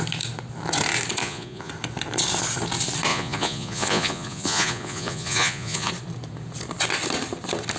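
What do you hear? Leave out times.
Paper instruction leaflets and a plastic packing bag being handled, rustling and crinkling in irregular short crackles.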